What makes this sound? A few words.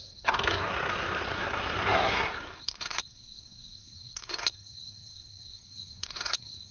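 engine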